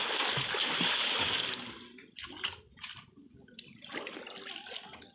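River water splashed hard by people swimming and wading around a fishing net, loud for about two seconds, then dying down to small scattered splashes and sloshing.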